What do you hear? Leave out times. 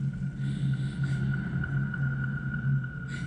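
Sound-design drone.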